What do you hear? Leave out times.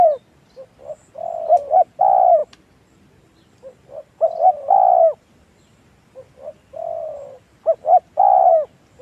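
Spotted dove (tekukur) cooing in repeated phrases of short notes that each rise and fall in pitch.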